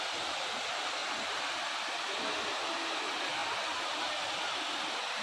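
Large waterfall cascading down stepped rock ledges, giving a steady rushing of falling water.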